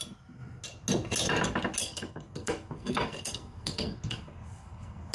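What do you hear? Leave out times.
A copper-headed hammer striking a steel seal-removal tool, driving a stubborn old crankshaft oil seal out of a Honda GX390's aluminium crankcase cover. Sharp metal taps come in irregular runs.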